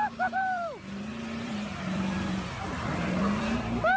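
Pickup truck doing a burnout: a loud high squeal that rises, holds and falls in the first second and starts again near the end, with the engine revving underneath in between.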